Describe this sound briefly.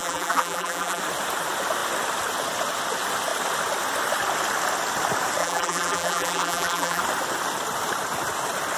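Small rocky forest stream rushing steadily over stones and little cascades, with a few light clicks.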